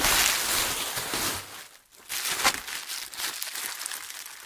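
Bubble wrap and plastic packing rustling and crinkling as hands unwrap a part in a cardboard box, loudest for the first two seconds, then fainter crinkles with one sharper crackle.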